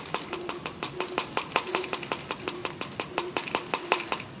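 Granular fertilizer trickling from a cut plastic bottle into a plastic bottle-neck fertilizer basket: a quick, uneven run of light ticks as the granules hit the plastic.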